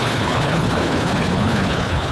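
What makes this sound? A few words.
ocean waves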